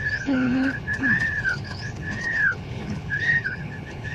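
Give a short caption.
Whistling: a long tune of slurred notes, each gliding up and down within a narrow pitch range, broken into short phrases.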